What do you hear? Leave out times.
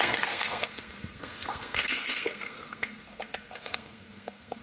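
Kitchen tap water running in short spells, among sharp knocks and clicks as a drip coffee maker's carafe, lid and filter holder are handled.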